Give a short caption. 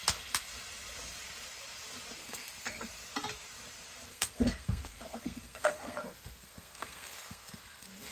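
Noodles sizzling in a metal wok over a wood fire as water is poured in, with a metal ladle stirring and scraping the pan. Sharp knocks of the ladle against the wok now and then.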